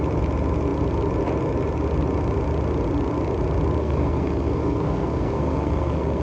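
Steady low hum and rumble with no distinct events.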